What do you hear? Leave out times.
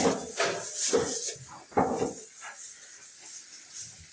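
Goats moving about in the hay bedding of a barn pen.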